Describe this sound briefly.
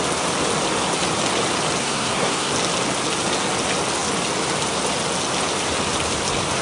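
Steady rain falling, an even hiss of many drops with no let-up.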